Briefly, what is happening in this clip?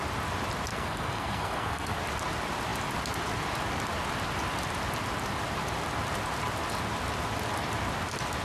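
Steady rain falling.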